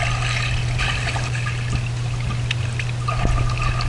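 Pool water heard through an underwater camera: a muffled rush of bubbles right at the start as a child plunges in, then soft bubbling as she swims, over a steady low hum. A single dull knock comes about three and a half seconds in.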